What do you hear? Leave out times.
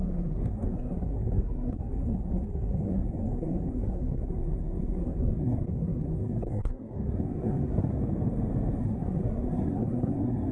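Helicopter running on the ground with its rotor turning.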